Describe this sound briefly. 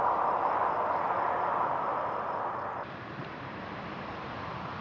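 Airbus A320-214 airliner landing and rolling out on the runway.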